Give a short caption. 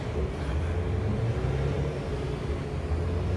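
Twin-turbocharged V8 of a 2008 Corvette idling steadily on a chassis dyno with a deep, uneven rumble.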